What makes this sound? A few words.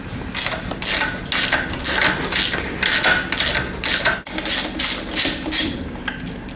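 ratchet wrench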